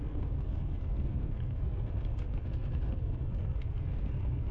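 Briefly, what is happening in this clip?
Mountain bike ridden along a trail, heard on a GoPro's microphone: steady wind buffeting the microphone under a constant clatter of tyres and the bike rattling over rough ground.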